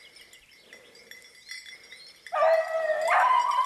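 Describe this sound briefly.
Beagle baying on a hare's trail.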